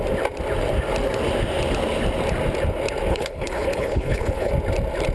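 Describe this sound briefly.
A bicycle rolling along a paved road, heard from a camera mounted on the bike: a steady rolling and rushing noise with frequent small rattles and knocks from the frame and metal rack over bumps.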